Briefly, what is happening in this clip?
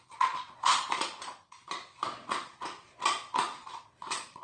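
White cement and water being stirred into a paste in the cut-off bottom of a plastic water bottle: a quick, irregular run of scrapes and clicks against the plastic.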